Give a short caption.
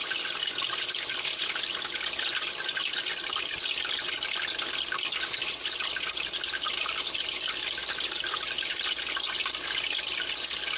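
Steady aquarium water noise: water trickling and splashing at the surface of a fish tank, with many small drip-like pops.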